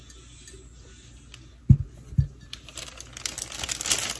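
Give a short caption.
A plastic bag of fresh cranberries crinkling and rustling as it is torn open and handled, and cranberries being dropped by hand into a glass pitcher.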